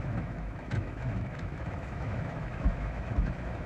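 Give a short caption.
Heavy thunderstorm rain and gusting wind against a car, heard from inside the cabin as a steady rushing hiss.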